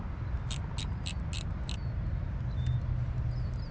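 Steady low outdoor rumble, with a quick run of five sharp clicks about a second in and a few faint high chirps later on.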